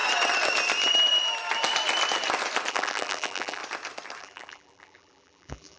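Recorded studio-audience applause with cheering, greeting a contestant's passing to the next stage of a talent show; it fades out over about four seconds.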